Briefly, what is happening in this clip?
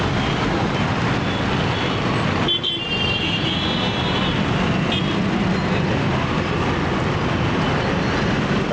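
Busy street traffic: motorcycle and car engines running steadily, with vehicle horns tooting briefly several times and voices in the background.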